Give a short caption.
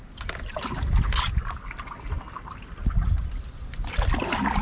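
Paddling a Coleman canoe.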